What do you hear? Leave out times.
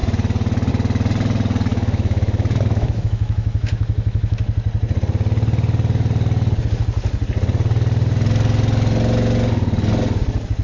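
Honda Rancher 420 ATV's single-cylinder four-stroke engine running at low trail speed, its note rising and falling with the throttle as it crawls over rocky ground.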